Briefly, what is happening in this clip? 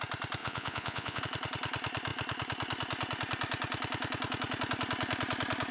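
Single-cylinder 5 hp diesel engine of a walk-behind power tiller running with a fast, even chugging while it pulls a plough through soil.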